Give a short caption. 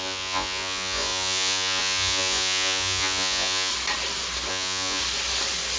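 Onions, green chillies and tomatoes frying in hot oil in a steel pressure cooker: a steady sizzle with scattered sharp clicks as the mixture is stirred.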